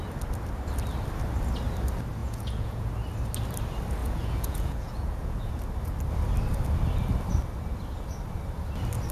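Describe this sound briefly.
Gray squirrel chewing food close to the microphone, a steady run of small clicks and crunches, over a low rumble of wind on the microphone.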